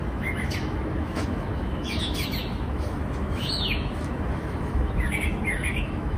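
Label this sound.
bird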